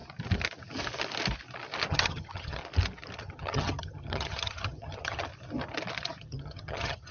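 Fishing net and rope being hauled by hand over a wooden boat's gunwale: irregular scraping and rubbing with many small clicks and knocks, and one louder knock about three seconds in.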